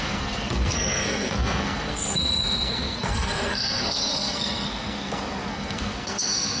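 A basketball bouncing on a hardwood gym floor, several dull thuds with echo in the hall, along with short high squeaks of sneakers on the wooden court, most of them in the second half.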